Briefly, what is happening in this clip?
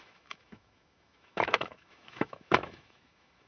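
Split pieces of firewood knocking and clattering together as they are picked up and tossed aside, in a few short bursts.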